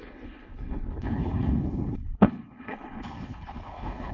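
A single gunshot from a semi-automatic handgun about halfway through, sharp and loud, followed by a fainter crack half a second later, part of slow, deliberate fire with about three seconds between shots.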